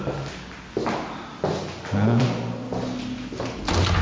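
Footsteps and a few sharp clicks in an empty, unfurnished room, with a brief faint voice in the middle. Near the end a louder clunk as a hand works the PVC window.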